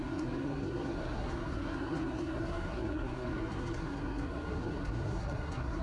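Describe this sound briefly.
Kawasaki KSR 110's single-cylinder four-stroke engine pulling away and accelerating through the gears.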